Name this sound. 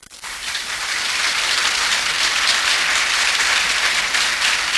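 applause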